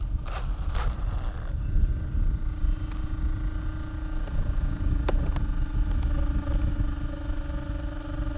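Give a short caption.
Wind rumbling on the microphone.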